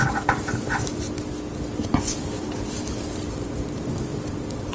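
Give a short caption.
Wooden knitting needles tapping and yarn rustling as stitches are worked by hand.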